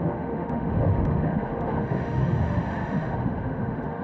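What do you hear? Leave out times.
Underwater sound from a diver's camera.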